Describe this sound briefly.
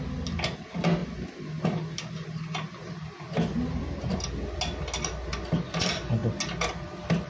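Hand ratchet wrench clicking in quick runs, with metal clinks, as the side-stand pivot nut of a Honda PCX 150 is unscrewed.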